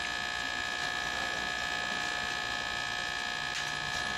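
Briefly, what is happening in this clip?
Steady electrical hum with a high whine on top.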